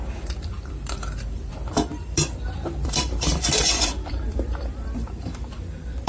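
Stainless-steel spoon and fork clinking and scraping against a steel plate: a few sharp clinks two to three seconds in, a quick cluster around four seconds as the spoon is set down on the plate and the fork taken up, and one more clink near the end.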